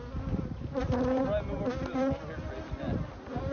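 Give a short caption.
Honeybees buzzing in the air around open hives, a wavering hum that swells and fades as individual bees fly close.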